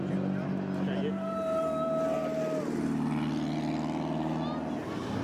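Engines of vintage cars running as they drive off one after another, over crowd talk. A held tone sounds for about a second, one and a half seconds in.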